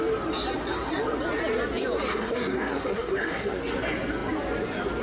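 Indistinct voices talking throughout, with no clear words.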